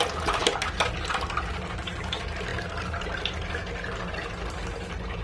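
Water in a foamy bathtub, rushing and splashing steadily with many small irregular splashes as a turtle bath toy paddles through it.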